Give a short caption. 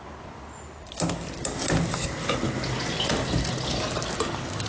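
Water boiling in a pot of potatoes.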